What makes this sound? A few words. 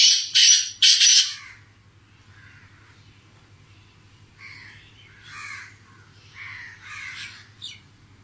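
black francolin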